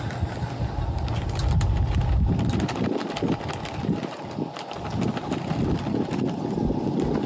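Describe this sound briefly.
Flour poured and shaken from a plastic container into a zip-top plastic bag: a run of short, irregular rustles and taps.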